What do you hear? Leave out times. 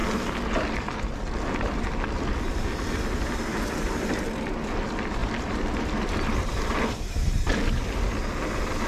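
Trek Fuel EX 8 full-suspension mountain bike riding a dirt trail: steady wind rush on the microphone and tyre rumble, with occasional sharp clicks and knocks from the bike.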